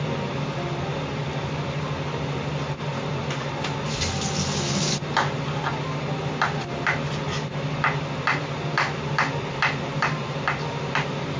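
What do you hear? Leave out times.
Kitchen cooking sounds.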